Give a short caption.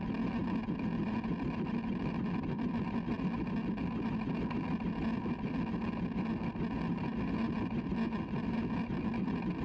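LMS Black 5 steam locomotive running along the line, heard from its front buffer beam: a steady low rumble of the train on the rails that does not let up.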